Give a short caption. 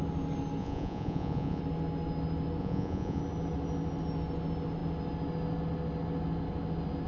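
Inside a moving MAN Lion's City (NÜ 323) diesel city bus: the engine runs steadily under a high whine that rises and falls with the bus's speed.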